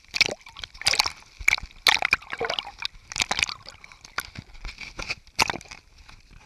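Sea water sloshing and splashing over a camera held at the waterline, in irregular splashes a half second to a second apart.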